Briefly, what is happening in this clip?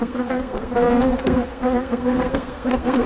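Honeybees buzzing loudly and steadily around an opened hive: a dense, droning hum of many bees flying close to the microphone, from a colony disturbed by having its frames moved. A few light knocks sound here and there as the wooden hive frames are handled.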